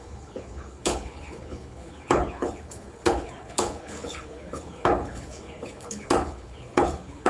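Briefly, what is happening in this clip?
Butcher's cleaver chopping raw chicken on a wooden log chopping block: sharp thuds of the blade going through meat and bone into the wood.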